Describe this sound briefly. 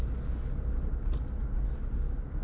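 Car driving at low speed, heard from inside the cabin: a steady low rumble of engine and tyres on the road.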